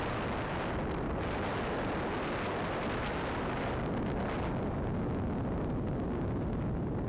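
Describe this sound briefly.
Loud, steady wind noise over the microphone of a camera mounted on a moving road bike.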